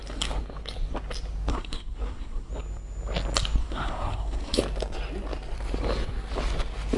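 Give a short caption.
Close-miked chewing and biting into a flatbread sandwich stuffed with sausages: many short, irregular clicks of the bread and filling being bitten and chewed, over a steady low hum.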